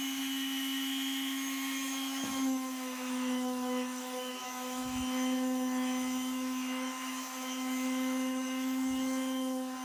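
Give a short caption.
Makita electric sheet sander running with a steady hum while sanding a pine tabletop's rounded corner and edge.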